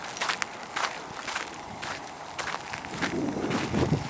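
Footsteps of a person walking on a dirt trail: a series of soft footfalls.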